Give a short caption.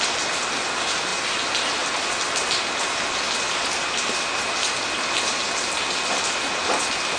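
Steady rain falling, with scattered drips ticking and a few louder drips later on. A faint steady high tone runs underneath.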